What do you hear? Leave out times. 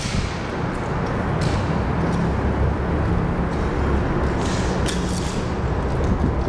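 Bike polo play on pavement: a steady low outdoor rumble with a few sharp clacks of mallets hitting the ball.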